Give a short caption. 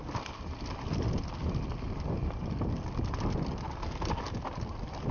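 Mountain bike riding fast down a muddy dirt trail: tyres rolling over dirt and roots with a steady rumble, and the chain and frame clattering in quick, sharp rattles over bumps.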